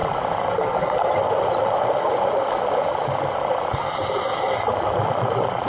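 Scuba breathing heard underwater: steady bubbling of exhaled air from a diver's regulator, with a sharp click about a second in and a short hiss about two-thirds of the way through.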